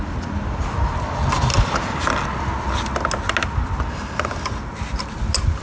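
Irregular light clicks and scrapes of a hand tool probing down a spark plug well, fishing out the rubber insert left behind by the spark plug socket. A few sharper ticks stand out, the loudest about three and a half and five and a half seconds in.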